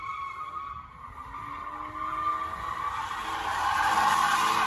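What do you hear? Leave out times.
BMW E36 3 Series coupe drifting: its rear tyres squeal and scrub while the engine revs up, held at high revs in the slide.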